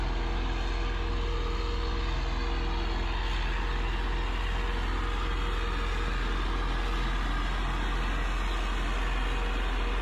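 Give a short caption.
Dynapac single-drum roller's diesel engine running steadily under load as it drives over the trench, compacting soil, with a heavy low rumble.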